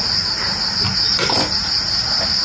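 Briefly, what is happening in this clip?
A steady chorus of crickets trilling on one high pitch throughout. A few light clicks and knocks from parts being handled on the workbench break through.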